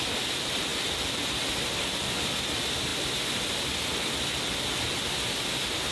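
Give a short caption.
Waterfall pouring into a rock pool: a steady, unbroken rush of falling water that never changes in level.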